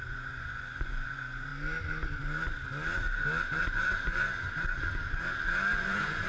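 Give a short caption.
Polaris 600 Indy snowmobile's two-stroke twin engine running under way.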